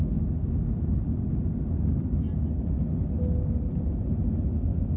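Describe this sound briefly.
Steady low roar of engine and airflow noise heard inside the cabin of an Airbus A320 climbing after takeoff.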